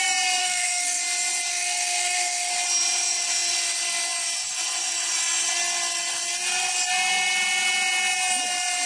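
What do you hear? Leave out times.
A power saw mounted under a table runs with a steady high whine, its pitch dipping now and then as a wooden strip is fed through the blade.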